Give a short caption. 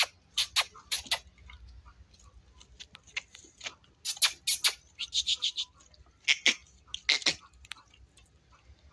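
A calf suckling at a goat's teat: sucking and smacking sounds heard as sharp clicks in quick irregular runs with short pauses between.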